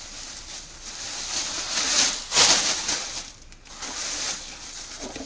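Thin printed plastic sheeting rustling and crinkling as it is folded and smoothed by hand on a table, loudest about two and a half seconds in.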